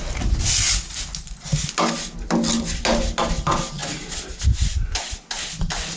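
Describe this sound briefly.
Hand scraping and brushing of gravel, rust and dirt out of the cracks of a steel trommel screen, a dustpan and small tool rasping on the metal in quick, irregular strokes.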